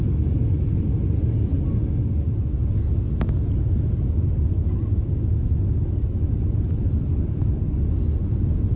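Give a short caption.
Steady cabin noise of an Airbus A350-1000 airliner descending on approach, heard from a window seat over the wing: a deep, even rumble of its Rolls-Royce Trent XWB engines and the airflow over the airframe.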